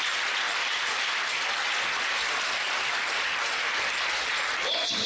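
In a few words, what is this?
applause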